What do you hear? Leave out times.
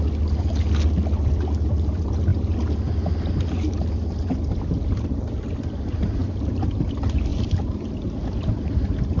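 Boat motor running steadily at low speed.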